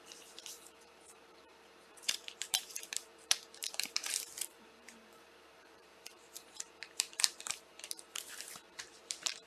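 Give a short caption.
Trading cards and their plastic sleeves being handled on a table.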